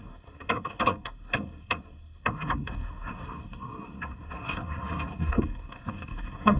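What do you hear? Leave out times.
Cast net being hauled in by its rope from a small boat: water lapping and wind buffeting the microphone, with scattered knocks and clatters of handling.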